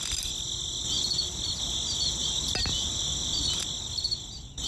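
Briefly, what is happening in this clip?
Crickets chirring steadily in a high, pulsing drone.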